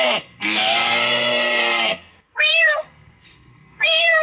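A man imitating a cat's crying meow with his voice: two long, drawn-out calls, the second dropping in pitch as it ends about two seconds in, then two short, higher meows.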